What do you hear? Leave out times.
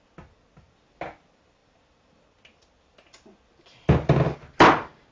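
A silicone spatula scraping and tapping against a plastic food-processor bowl and its metal blade, in scattered light clicks.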